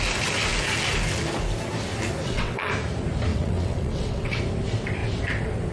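A small dog-collar light being turned over and fiddled with in the hands: light handling rustle and small clicks, with one sharp, louder click about two and a half seconds in.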